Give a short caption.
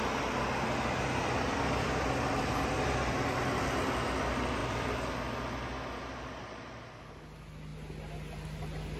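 Road traffic noise.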